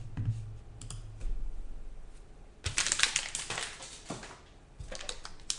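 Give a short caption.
Light clicking and tapping off to one side.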